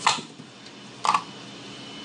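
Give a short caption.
Heavy metal compressor parts being handled: a short scraping knock as the rotor is worked in the stator housing.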